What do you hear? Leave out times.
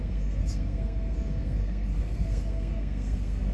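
Steady low rumble of an electric passenger train running along the line, heard from inside the carriage, with a faint steady hum above it.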